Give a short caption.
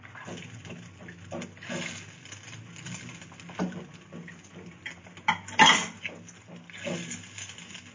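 Wooden spatula scraping and knocking in a nonstick wok as fried eggs are chopped up and stirred.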